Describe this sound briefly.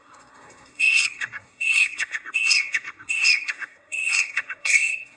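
Grey francolin calling: a quieter lead-in.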